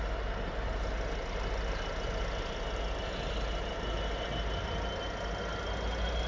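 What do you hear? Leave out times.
Freightliner Class 66 diesel-electric locomotive approaching with a container freight train, its two-stroke V12 engine running with a steady low rumble.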